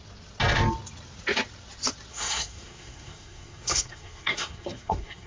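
A spatula knocking and scraping in a wok of curry. There is one loud clank with a brief ring about a second in and a short scrape in the middle, with scattered lighter taps and clicks around them.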